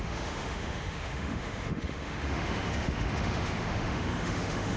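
Inline skate wheels rolling over brick pavers and concrete sidewalk, a steady rumble, with one sharp knock about three seconds in.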